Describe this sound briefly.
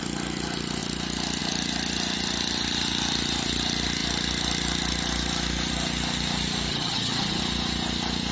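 Small engine of a walk-behind concrete slab vibrator running steadily, with a rapid low pulsing from the vibrating sled as it is pulled over fresh concrete to settle it and drive out voids.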